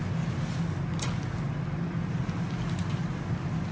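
Steady low hum of background room noise, with one faint click about a second in.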